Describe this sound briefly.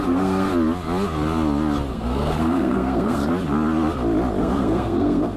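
Dirt bike engine revving hard on a steep, rocky hill climb. The pitch rises and falls unevenly as the throttle works against the load.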